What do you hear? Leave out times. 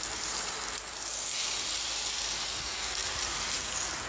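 Tomahawk steak sizzling on a hot grill, with fat flaring up in the flames: a steady hiss that carries on unbroken.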